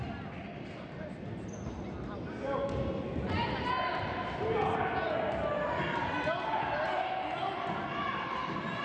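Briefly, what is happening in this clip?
Basketball bouncing on a hardwood gym floor, with scattered sharp strikes, against a steady mix of shouting voices from players and spectators, all echoing in a large gym.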